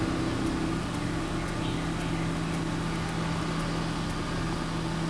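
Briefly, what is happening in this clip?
Riding lawnmower engine running steadily at a distance, a constant hum.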